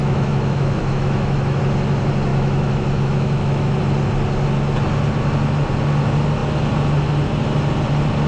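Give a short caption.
Tractor engine pulling a grain cart, running at a steady speed as a continuous low hum.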